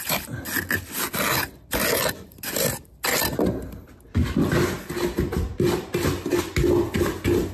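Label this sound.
trowel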